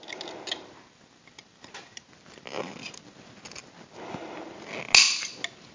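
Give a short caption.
Metal hand tools clinking and rattling in a steel tool-chest drawer as they are handled, with four sharp metallic clicks.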